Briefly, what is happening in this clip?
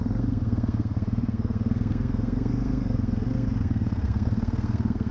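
Sport ATV engine running continuously while riding trails, heard close up from on board the quad, its note rising and falling with the throttle.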